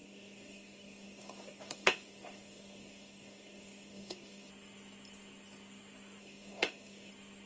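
Metal spoon spreading a creamy filling on toast held over a ceramic plate: soft scrapes and a few sharp clicks of spoon and bread against the plate. The clicks come in a cluster about two seconds in, the loudest of them, then a single one near four seconds and another sharp one near seven, over a steady low hum.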